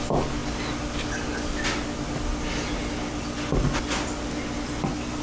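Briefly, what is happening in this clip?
Kitchen knife cutting through a block of scone dough and knocking on a plastic cutting board: a few sharp taps.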